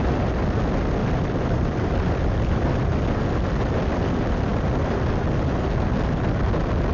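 Steady wind rumble on the microphone of a Bajaj Pulsar NS200 motorcycle riding at an even speed, mixed with engine and road noise.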